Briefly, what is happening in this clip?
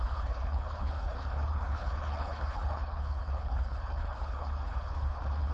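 Steady noise of a car driving along a wet road: a heavy low rumble with an even hiss of tyres and wind on top.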